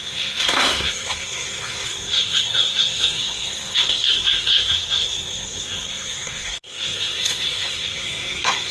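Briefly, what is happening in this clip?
Forest insects and frogs calling in a steady, rapidly pulsing high chorus, with shorter calls coming and going.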